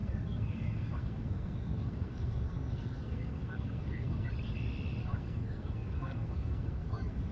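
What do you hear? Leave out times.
Birds calling repeatedly in short, high calls that come in runs of several, over a steady low rumble.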